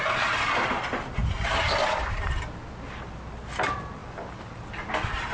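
Long wooden pole scraping and raking across the floor of a domed clay wood-fired oven in repeated strokes, with a sharp knock a little under four seconds in.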